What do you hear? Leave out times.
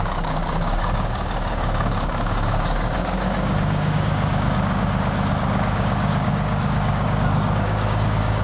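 Peterbilt 379 semi tractor's Caterpillar C12 six-cylinder turbo diesel running.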